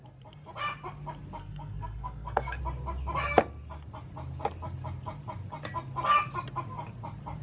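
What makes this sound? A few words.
cleaver chopping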